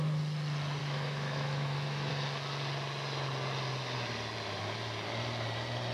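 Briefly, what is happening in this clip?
Green John Deere farm tractor's diesel engine running flat out under the load of a pulling sled.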